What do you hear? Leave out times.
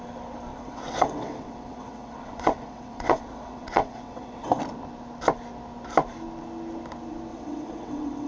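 Kitchen knife chopping an onion on a wooden cutting board.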